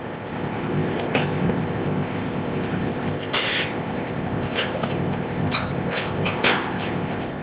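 Kitchenware clinking and knocking, about five separate clinks with the loudest near the end, over a steady fan hum that swells up in the first second and then holds.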